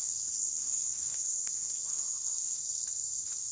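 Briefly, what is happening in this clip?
Steady high-pitched drone of forest insects.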